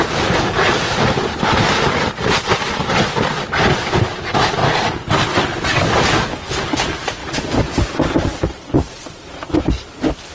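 Evergreen boughs rustling and crackling as they are pushed and arranged by hand into a browse bed, with knees shifting on the pile: a continuous rustle of needles and twigs with many small snaps, and a few louder snaps in the later part.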